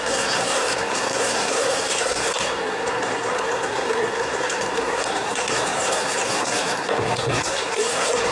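Metal spoon stirring a sauce in a stainless steel saucepan over a steady sizzle as the sauce simmers, with a few sharp taps of the spoon against the pan, three of them close together about seven seconds in.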